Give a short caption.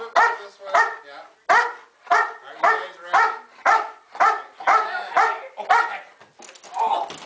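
A trained protection dog, a German Shepherd, barking on its leash at a bite sleeve.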